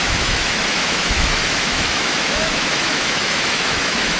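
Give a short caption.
Water rushing over small rock cascades in a mountain stream, a steady, even hiss.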